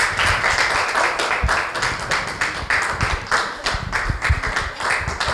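A small audience applauding: many people clapping their hands at once in a dense, uneven patter.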